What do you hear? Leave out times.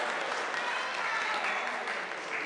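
Audience applauding steadily, with voices over it.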